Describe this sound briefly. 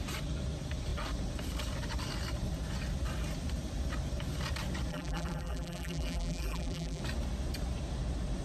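Eating sounds: a plastic fork scraping and tapping in a foam cup of green beans, with chewing, heard as scattered short clicks and scrapes. A steady low rumble runs underneath.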